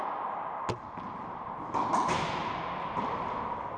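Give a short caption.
Racquetball play in an enclosed court: the ball cracks off racquets and smacks the walls and floor at irregular intervals, each hit echoing around the court.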